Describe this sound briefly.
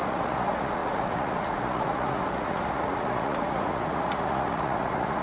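Steady cabin noise of a Boeing 777-300ER in cruise, a low even rushing sound.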